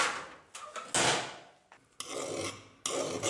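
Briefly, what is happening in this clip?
Steel cleaver blade clattering and scraping as it is handled on a wooden workbench, ending in three ringing metallic clinks.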